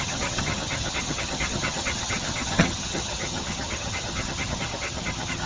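Cocker spaniel panting faintly in a fast, even rhythm, with a single faint click about two and a half seconds in.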